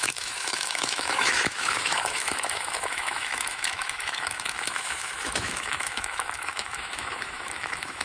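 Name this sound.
frying bacon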